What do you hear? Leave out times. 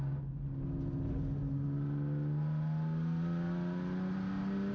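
BMW E36 race car engine heard from inside the stripped, roll-caged cabin, running hard at speed.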